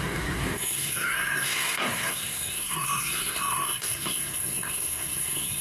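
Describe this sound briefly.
Cassava roots being peeled and chopped with a knife and a large curved chopper blade over a steel plate: irregular sharp knocks and clinks of the blades on the tubers and on the metal plate, with bursts of rapid clicks.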